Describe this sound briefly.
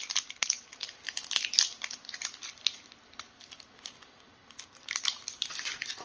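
Foil and paper wrappers of miniature Toblerone chocolates crinkling and tearing as they are unwrapped by hand, in irregular bursts of rustling with short pauses between them.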